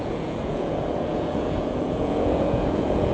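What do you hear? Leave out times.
Honda PCX 125 scooter's single-cylinder engine under way.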